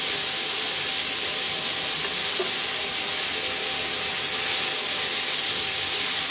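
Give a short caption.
Marinated paneer and capsicum skewers sizzling in hot desi ghee on a nonstick pan: a steady, even hiss, over a thin steady tone.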